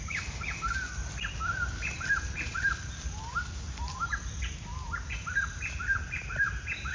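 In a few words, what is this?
bird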